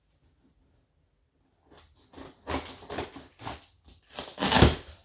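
Scissors cutting through packing tape and cardboard at the top of a sewing-machine box: a run of short rasping cuts and scrapes starting about one and a half seconds in, the loudest about four and a half seconds in.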